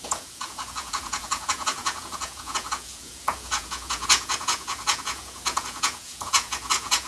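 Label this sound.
scratch-off ticket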